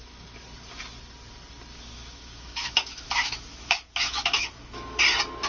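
Chicken in barbecue sauce sizzling faintly in a frying pan, then a long-handled spoon stirring it, scraping and clacking against the pan. The stirring starts about two and a half seconds in and gets louder and busier near the end.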